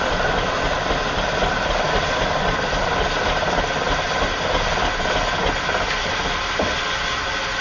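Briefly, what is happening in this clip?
Foster steam traction engine standing in steam, hissing steadily as steam vents from it, with no exhaust beat.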